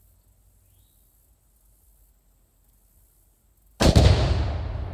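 About four seconds in, a 4-pound charge of Earth Shaker binary exploding target detonates, set off by a rifle shot: one sudden, very loud blast followed by a long, slowly fading low rumble. Before it there is only faint outdoor background.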